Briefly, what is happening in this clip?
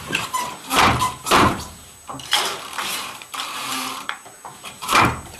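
Wooden hand loom being worked: irregular loud wooden knocks, often two or three close together, as the beater and frame are driven, with short creaks in between.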